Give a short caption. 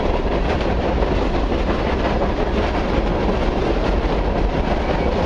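Freight cars of a long mixed freight train, boxcars, covered hoppers and tank cars, rolling past close by: steady wheel-on-rail noise with a low rumble that keeps up without a break.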